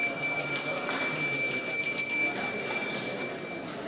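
Brass puja hand bell rung steadily during worship, its ringing stopping shortly before the end, with faint voices behind.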